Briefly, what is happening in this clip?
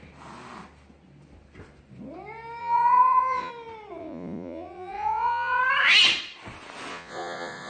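Domestic cat yowling: two long drawn-out calls, the first rising and falling.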